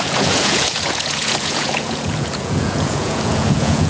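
Sea water splashing and churning as a free diver in a wetsuit plunges head-first under the surface, a continuous rushing splash.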